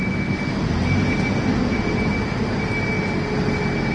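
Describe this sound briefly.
Loader's diesel engine running steadily, with a thin steady high tone over the engine hum.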